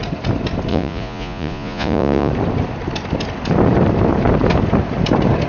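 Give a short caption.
Small stationary engine running steadily, belt-driving a piston water pump, with sharp ticks at an uneven rate over the running.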